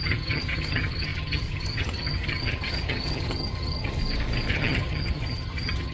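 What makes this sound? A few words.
cricket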